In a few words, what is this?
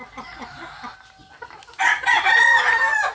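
chicken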